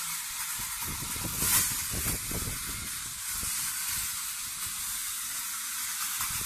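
Battery-powered toy bullet train running along a plastic looping track: a steady hissing rattle with a low rumble, a little louder about one and a half to two and a half seconds in.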